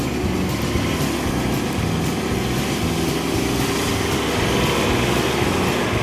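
Kubota B2601 compact tractor's three-cylinder diesel engine running steadily under load as the tractor backs away with a full loader bucket of mulch and drives off.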